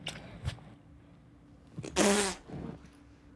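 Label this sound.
kissing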